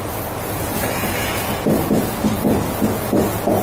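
Marker pen writing on a whiteboard: quiet at first, then a quick run of short strokes, about seven in two seconds, as a word and a bracketed pair are written out.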